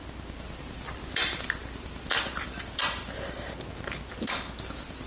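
Four sharp, separate clicks from long acrylic fingernails and metal rings knocking while fingers work food in a glass bowl of sauce. Near the end there are softer wet mouth sounds as a sauce-coated piece is bitten.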